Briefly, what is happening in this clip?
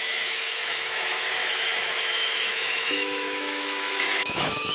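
Angle grinder with a sanding disc grinding a steel blade cut from a tractor disc.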